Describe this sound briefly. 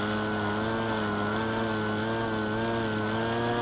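Electric motor and propeller of an FPV flying wing under power in cruise, heard faintly through a tiny onboard microphone as a steady hum.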